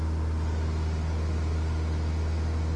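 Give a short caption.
Single-engine piston light aircraft's engine and propeller droning steadily in flight, heard from inside the cockpit as a constant low hum.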